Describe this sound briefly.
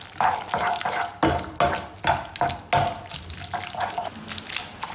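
Wooden spoon stirring and tossing spaghetti in a non-stick frying pan, mixing in melting processed cheese slices for a creamy sauce.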